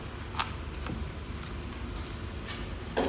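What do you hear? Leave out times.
Light taps, knocks and rustles of a small cardboard box being handled and knocked on a wooden surface by a baby monkey.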